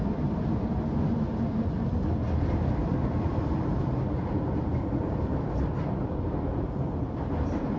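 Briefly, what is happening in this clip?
Osaka Metro Midosuji Line subway train running through a tunnel, heard from inside the front car: a steady, loud rumble of wheels on rail.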